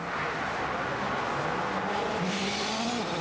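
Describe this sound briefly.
Rally cars at full speed on a gravel special stage, their engines revving hard and dropping back again and again as they shift gears through the bends. The car sounds come in several passes.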